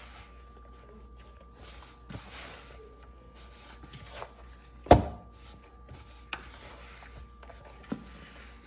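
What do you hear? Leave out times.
Chapati dough being kneaded by hand in a bowl, with a few sharp dull knocks of the dough and bowl.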